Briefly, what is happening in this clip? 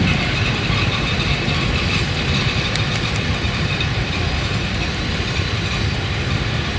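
Freight train wagons rolling along the track.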